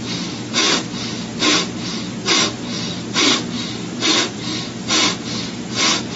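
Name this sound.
breathing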